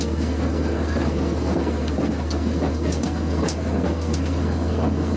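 Train rolling slowly along the track, heard from aboard: a steady low drone with a dozen or so irregular clicks and clacks as the wheels cross rail joints and points.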